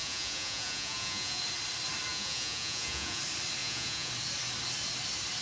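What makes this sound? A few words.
hiss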